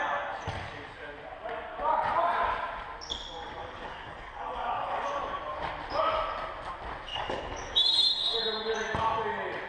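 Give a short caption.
Indoor football being played in a sports hall: players' voices calling out on and off, with the ball thudding as it is kicked and bounces on the hall floor. The sounds echo in the hall.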